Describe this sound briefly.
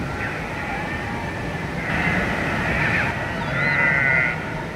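Eurasian eagle-owl hooting.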